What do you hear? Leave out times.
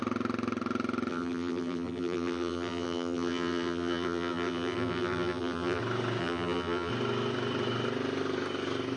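Yamaha Raptor ATV engine cold-started at 18 degrees after sitting three or four days.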